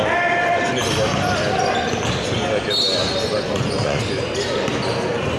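Sound of a basketball game in play in a gym: voices on and around the court, a basketball bouncing, and short high squeaks of sneakers on the hardwood about half a second in.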